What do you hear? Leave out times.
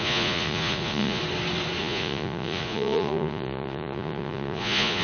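Thin plastic bag around a computer case rustling and crinkling as it is pulled open and off, in two spells.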